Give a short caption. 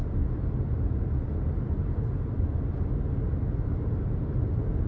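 2022 Jeep Compass Latitude driving at a steady pace: a continuous low rumble of road and engine noise with no changes in level.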